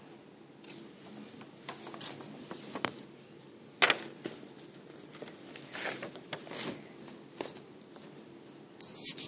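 Scattered rustles and light knocks of paper sheets being handled on a table, a sharp click about three and a half seconds in and a quick cluster of them near the end.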